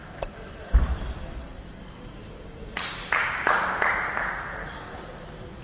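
Men's horizontal bar and its guy cables sounding under a gymnast's giant swings in a large hall: one deep thump about a second in, then a run of short sharp sounds around the middle.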